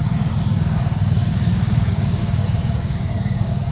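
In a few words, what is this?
ambient noise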